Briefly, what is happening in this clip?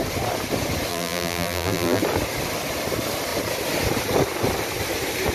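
Floodwater rushing and churning over the overflow weir of a brimming rain-fed tank, a steady roar of water, with wind buffeting the microphone in gusts.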